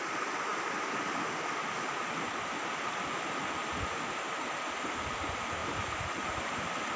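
Muddy floodwater of a river in spate rushing past in a steady, even noise; the river is flooding and still rising.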